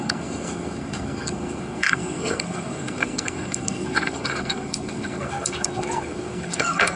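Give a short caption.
Metal parts of a small four-stroke Rato petrol water-pump engine clinking and clicking as its crankcase is taken apart by hand: irregular sharp metallic taps, with a few louder knocks.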